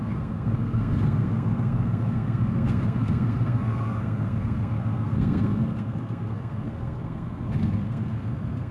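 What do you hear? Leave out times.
Mercedes-Benz Citaro C2 city bus engine running steadily.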